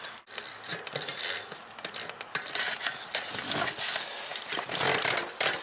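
Handling noise of a mechanic fetching a tool: irregular scrapes, clicks and rustling of metal tools and parts being moved, louder toward the end.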